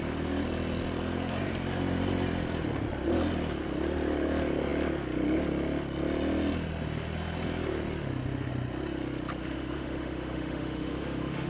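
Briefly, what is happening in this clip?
Honda CRF230F dirt bike's single-cylinder four-stroke engine running on a trail ride, its pitch rising and falling as the throttle changes.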